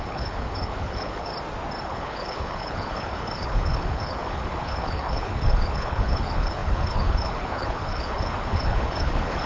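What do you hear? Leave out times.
Woodland ambience: an insect, cricket-like, chirps steadily at a quick even rate, with a low rumble underneath.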